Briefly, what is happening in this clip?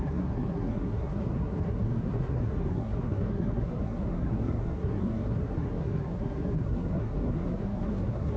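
Steady drone of a large aircraft's engines and rushing airflow heard inside the cockpit in level flight, an even low noise with no changes.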